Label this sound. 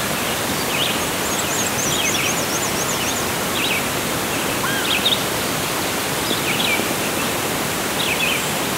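bird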